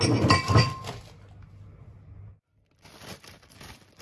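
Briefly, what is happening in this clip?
Gloved hands kneading a sticky minced-pork mixture in a pot.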